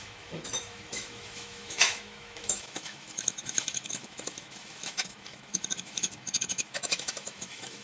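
Two metal forks scraping and clinking against a plate while tossing instant noodles: a run of irregular light scrapes and ticks, with one louder clink a little over one and a half seconds in.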